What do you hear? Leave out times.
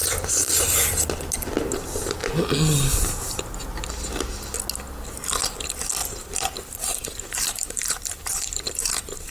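Close-up crunching and chewing of Ural chalk soaked in blue Uzbek clay: a dense run of sharp bites and crunches.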